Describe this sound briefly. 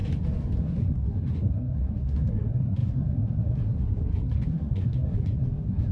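Double-decker bus running at road speed, heard from inside on the upper deck: a steady low engine and road rumble with short, irregular rattles and hiss on top.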